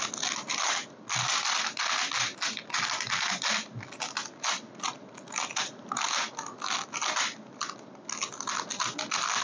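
3x3 Rubik's cube being scrambled by hand: its plastic layers turned quickly over and over, giving irregular runs of rapid clicking and clacking with brief pauses between them.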